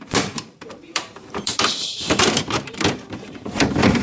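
Hands handling a hollow plastic toy bus: irregular clicks, taps and knocks of plastic, a few a second, with rubbing in between.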